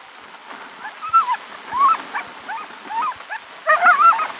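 Alaskan husky sled dogs whining in harness: a string of short, high calls that bend up and down, starting about a second in and coming roughly every half second, several crowding together near the end.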